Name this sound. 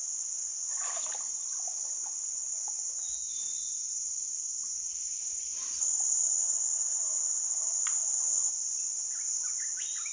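insects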